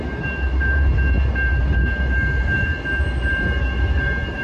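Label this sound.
crossing bell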